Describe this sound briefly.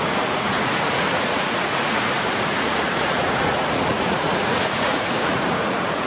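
Ocean surf: waves breaking and washing in a steady, continuous rush.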